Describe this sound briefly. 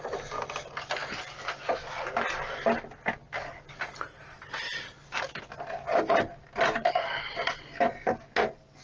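Sheet-metal cover of a Keithley 224 current source being handled and slid onto its chassis: metal scraping and rubbing.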